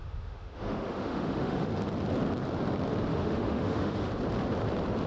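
Soyuz-2.1b rocket's kerosene-fuelled first-stage and booster engines igniting on the pad: a low rumble gives way suddenly, about a second in, to a loud, steady rushing roar of engine noise as the engines run up to thrust before liftoff.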